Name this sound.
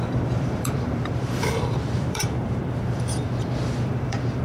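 kitchen tongs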